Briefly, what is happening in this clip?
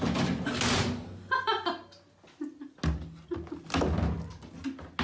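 Bangs and thuds of a top-loading washing machine's lid as a cat clambers up and into the drum.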